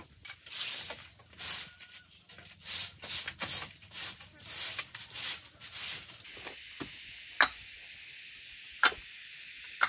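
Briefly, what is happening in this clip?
Hand work on wood or bamboo.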